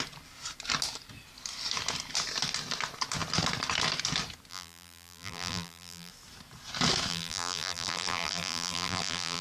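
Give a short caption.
Foil potato-chip bag crinkling and rustling in several bursts as it is handled.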